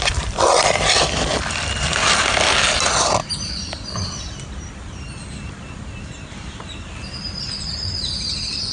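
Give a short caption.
Clattering and handling noises with sharp knocks.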